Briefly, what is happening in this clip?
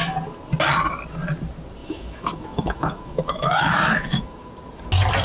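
A metal can of cockles being handled and opened, with clicks and scraping metal.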